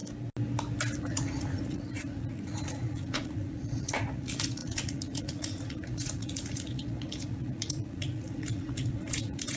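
Irregular small clicks and crinkles of hands working a Kinder Surprise egg's plastic toy capsule and unwrapping the paper-wrapped toy pieces inside, over a steady low hum.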